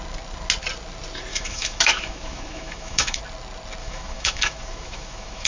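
Hobby knife blade cutting through plastic sprue gates to free a model track section, each gate giving a sharp click or snap. There are about six clicks, roughly one a second.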